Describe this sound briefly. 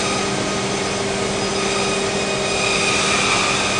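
Freedom Machine Tool Patriot CNC router running: a steady machine hum throughout.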